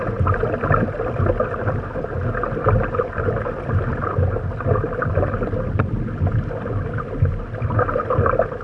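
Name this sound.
water splashing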